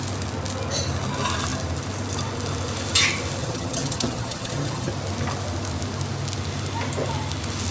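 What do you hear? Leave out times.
Egg-dipped burger bun sizzling steadily on a hot black iron tawa griddle. A metal slotted spatula clicks against the griddle a few times.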